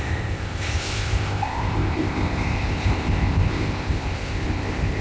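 Steady low rumble of idling and moving vehicle engines, including a heavy truck on the road, with a brief hiss about a second in.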